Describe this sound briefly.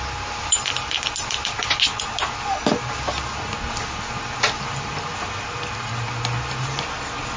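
Wooden spoon knocking against a glass bowl while stirring a thin, watery sauce. A few separate taps.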